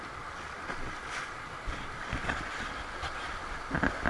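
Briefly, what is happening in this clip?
River water rushing along the bow of an inflatable raft.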